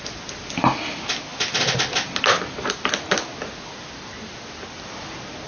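Scattered small clicks and taps of hard plastic being handled, from gel polish bottles and a plastic nail-tip swatch wheel: one about a second in, a quick cluster between about one and a half and three and a half seconds, then quiet.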